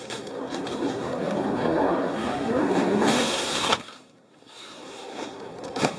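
Plastic sheeting and loose trash crinkling and rustling as they are rummaged through by hand. The rustling is steady for about four seconds, with a sharper crackle just before it stops. It then goes on more quietly.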